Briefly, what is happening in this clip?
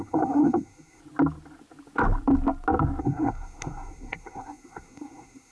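Underwater sound picked up by a camera on a speargun: a steady droning hum.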